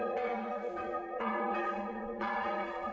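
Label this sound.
church bell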